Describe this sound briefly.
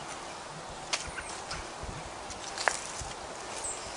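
One person's footsteps walking along a woodland trail over fallen leaves, faint and irregular.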